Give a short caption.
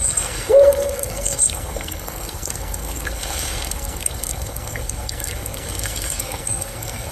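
Shallow creek water trickling steadily over stones and leaves.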